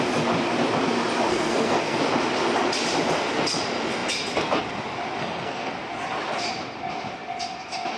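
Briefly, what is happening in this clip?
Electric commuter train running into a station and slowing to a stop.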